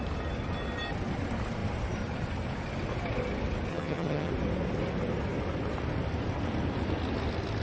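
Steady city street traffic noise, a dense even rumble of motor vehicles with no single event standing out.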